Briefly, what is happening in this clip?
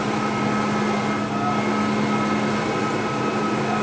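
Bucket truck's engine running steadily to power the boom hydraulics: a constant mechanical hum with a steady droning tone.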